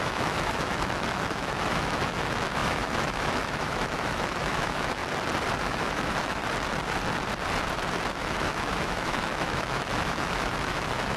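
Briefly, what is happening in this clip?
Heavy rain falling steadily, an even, unbroken hiss of rain.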